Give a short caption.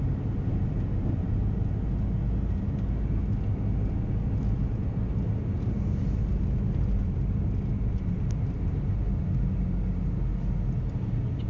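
Steady low rumble of a car being driven at road speed, engine and tyre noise heard from inside the cabin.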